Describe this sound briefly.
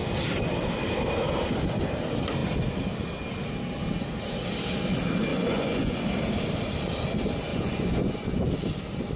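Steady aircraft-engine drone on an airport apron: a continuous rush with a faint, even high whine over an uneven low rumble.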